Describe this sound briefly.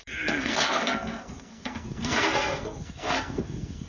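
Open wood-and-dry-leaf fire crackling with many small sharp pops.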